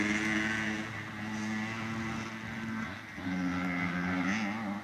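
Small two-stroke dirt bike engines, a Yamaha YZ80 and a PW80, running as the bikes ride away along the track. The engine note holds steady, drops off about three seconds in, comes back for a second or so, then fades.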